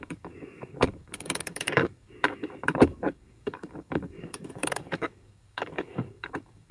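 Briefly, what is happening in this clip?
Hand ratchet with a socket driving a screw in: irregular runs of small metallic clicks from the ratchet, with tool-handling knocks between them.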